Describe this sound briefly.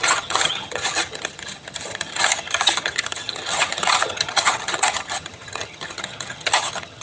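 Plastic 3x3x3 Rubik's cube being twisted by hand.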